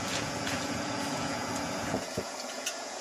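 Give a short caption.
Red-hot steel kored (weeding-hoe) blade being quenched in a bucket of used engine oil to harden it, hissing and crackling as the oil smokes.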